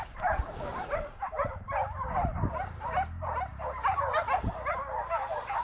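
Hunting hounds yelping and baying continuously in quick, overlapping cries, the sound of dogs giving tongue as they run a scent trail in a chase. A low engine hum, a dirt bike idling, comes in underneath about halfway through.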